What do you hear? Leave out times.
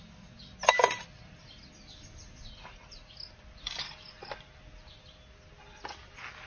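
Camping cook pot set clinking and knocking as the nested pots and lids are handled and packed, about six sharp metal knocks.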